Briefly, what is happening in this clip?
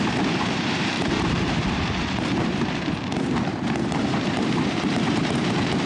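Aerial fireworks display by Lieto Fireworks: a dense, unbroken barrage of shell bursts and crackle, many reports running into one another at a steady loudness.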